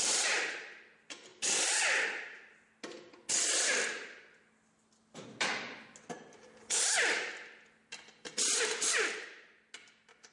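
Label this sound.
impact wrench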